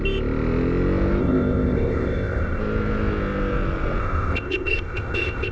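Motorcycle engine under way in traffic, rising in pitch for about two seconds as it accelerates, then easing off, over road and wind noise. Rapid short horn beeps sound at the start and again near the end.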